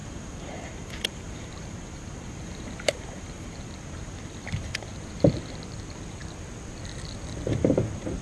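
Light water sounds around a kayak, with a few sharp clicks and knocks, then a short bout of splashing a little after seven seconds in as a hooked largemouth bass is grabbed by hand at the side of the boat.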